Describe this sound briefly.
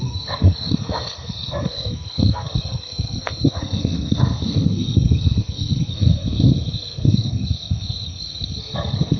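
Insects chirping in a steady, evenly pulsing high trill, over irregular low rumbling and knocks.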